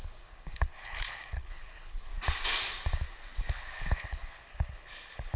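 Irregular sharp cracks and knocks of an airsoft pistol skirmish, mixed with low thuds of footfalls; a louder hissing crack about two and a half seconds in.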